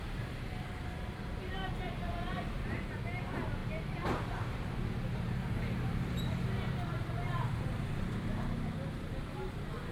Selling chicken sounds, Standing in front of convenience stores, The traffic sounds, Binaural recordings, Zoom H6+ Soundman OKM II
New Taipei City, Taiwan, 17 November 2013